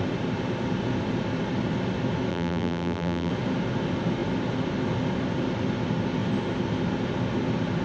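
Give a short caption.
CEM Discover-S microwave digestion system running during a heating hold at about 150 °C, a steady, even fan-like hum.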